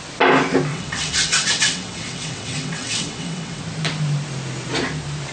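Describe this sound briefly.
Hard objects handled on a wooden tabletop.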